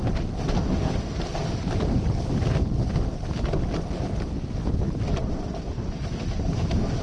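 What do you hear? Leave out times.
Wind buffeting an action camera's microphone, with water rushing and spraying off a catamaran's hulls at speed.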